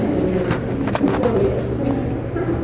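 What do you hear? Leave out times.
Gallery room ambience: faint, indistinct voices of other people talking.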